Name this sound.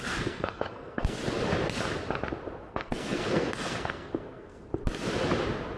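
firework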